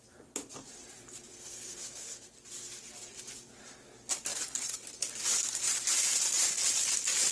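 Paper wrapping and a plastic food bag crinkling as a block of fresh cheese is wrapped up and worked back into its bag. The crinkling is light at first, with one sharp click about half a second in, and turns loud and dense about four and a half seconds in.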